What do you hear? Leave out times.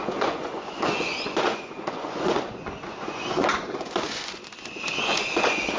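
Fireworks going off all around: a dense, irregular barrage of firecracker bangs and crackling rocket bursts.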